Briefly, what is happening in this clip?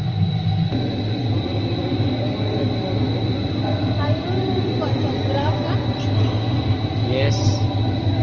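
A drum coffee roaster running with a steady mechanical rumble and hum and a thin, constant high whine.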